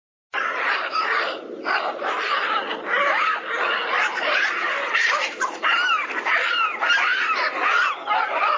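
A group of drills calling: many short calls overlapping, rising and falling in pitch, starting suddenly about half a second in.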